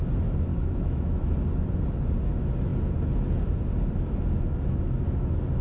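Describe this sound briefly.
Steady road and engine noise heard from inside a car's cabin at highway speed, a constant low rumble.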